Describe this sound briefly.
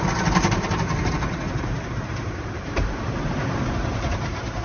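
Tunnel car wash heard from inside the car's cabin: a steady rush of spraying water and wash equipment working over the windshield and body as it is covered in foam, swelling louder a few times.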